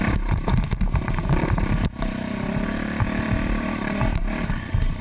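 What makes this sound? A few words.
dirt bike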